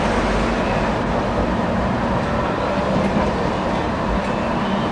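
Tram running along a street track, heard from inside the car: a steady rumble of wheels on rails with a steady low hum and a few faint ticks.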